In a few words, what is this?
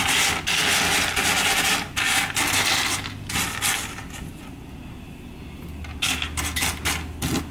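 dry beans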